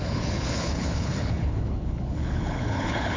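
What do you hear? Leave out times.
A man breathing slowly and deeply while holding a yoga pose: three long, soft, hissing breaths with short pauses between them.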